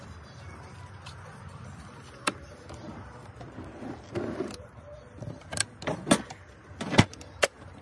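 Clicks and knocks of a hinged storage-box lid being unlatched and lifted open in a pickup's camper canopy. Scattered clicks, then several sharp knocks in the second half, the loudest about six and a half seconds in.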